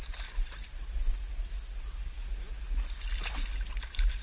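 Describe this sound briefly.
Wind buffeting the microphone in a steady low rumble, with several short splashes of water as a landing net is dipped into the river and scoops up a hooked fish beside a small aluminium boat.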